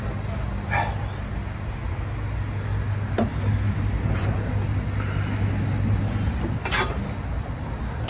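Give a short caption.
A few sharp clicks and clinks of engine parts being handled.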